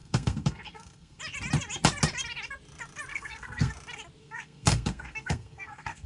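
Fast-forwarded time-lapse audio of air-rifle cleaning: sped-up voices and handling noises turned into high-pitched, chirpy chatter. Sharp knocks come four times, the loudest about four and a half seconds in.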